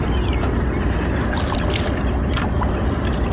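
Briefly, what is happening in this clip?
Canoe paddling: a double-bladed paddle dipping and lifting, with water dripping and trickling off the blades, over a steady low rumble.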